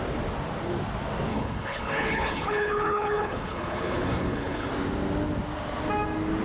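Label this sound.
road traffic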